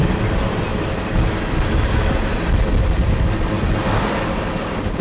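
BNSF freight train's covered hopper cars rolling past at speed at close range: a loud, steady rumble of steel wheels on the rails.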